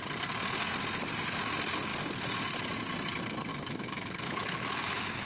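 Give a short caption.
Sonalika DI 42 tractor's diesel engine running steadily.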